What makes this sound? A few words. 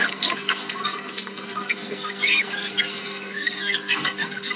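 baby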